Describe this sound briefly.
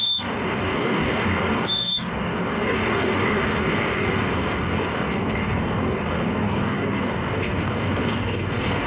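Steady engine drone and road noise from inside a vehicle driving in city traffic, with a thin high whine running underneath. The sound cuts out for an instant a few times.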